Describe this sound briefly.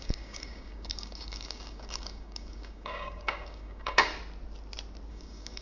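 Plastic seasoning sachets crinkling and rustling as they are handled and cut open with scissors.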